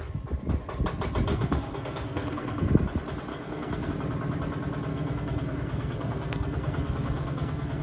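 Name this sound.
engine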